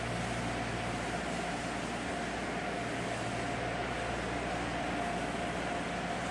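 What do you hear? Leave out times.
A steady mechanical drone with a constant mid-pitched tone over a low rumble, unchanging throughout.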